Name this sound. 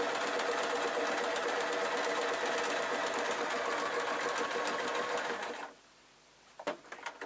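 sewing machine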